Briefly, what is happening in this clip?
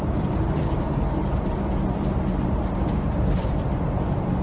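Volvo B7TL double-decker bus's D7C six-cylinder diesel engine and drivetrain running steadily while the bus is under way, with road noise, heard from inside the lower deck.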